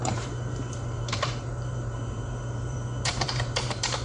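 Scattered light clicks, like keystrokes or taps on a device, a few near the start, one about one and a half seconds in, and a quick run of them near the end, over a steady low hum.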